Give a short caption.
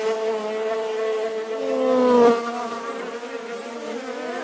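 Steady buzz of a hovering insect's wings: one pitch with overtones, wavering slightly.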